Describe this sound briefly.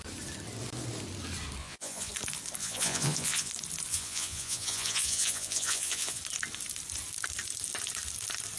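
Egg sizzling and crackling as it cooks in the upturned bottom of an aluminium drink can heated by a candle, with dense, irregular pops.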